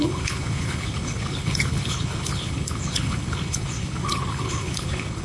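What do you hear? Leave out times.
A macaque chewing and biting into a piece of fried chicken: scattered short, wet clicks and smacks.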